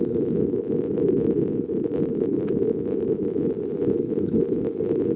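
Strong wind buffeting the microphone: a heavy, continuous low rumble that covers all other sound.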